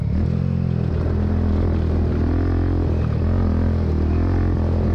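KTM Duke 250's single-cylinder engine running as the bike is ridden over a rough dirt track, its revs rising and falling with the throttle.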